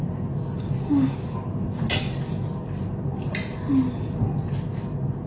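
A metal fork clinking against a plate while cutting lasagna: two sharp clinks, about a second and a half apart. Between them come two short low hums from someone chewing with her mouth closed.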